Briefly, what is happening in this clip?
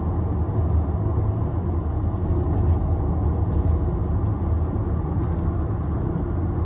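Car driving at speed, heard from inside the cabin: a steady low rumble of tyre and engine noise.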